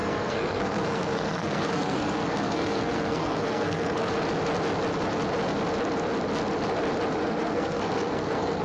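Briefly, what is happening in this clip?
Engine of a small motorised rail vehicle running steadily as it travels along the track, a constant loud drone with a steady hum.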